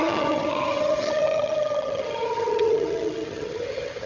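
A man choking up with emotion, holding back tears: a faint, strained, wavering high-pitched vocal whimper in long drawn-out notes that slide slowly up and down.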